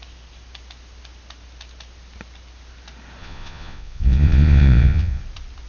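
A person breathing out heavily into a close microphone, once, about three and a half seconds in and lasting about a second, over faint scattered clicks.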